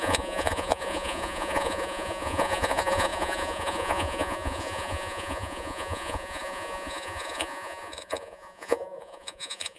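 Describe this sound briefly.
Mountain bike running fast down a gravel road: a steady rushing noise of wind on the GoPro microphone, tyres on gravel and the bike rattling.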